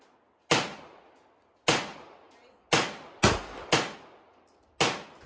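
Semi-automatic pistol fired six times at an uneven pace, mostly about a second apart with two quicker follow-ups near the middle. Each shot has a short echoing tail.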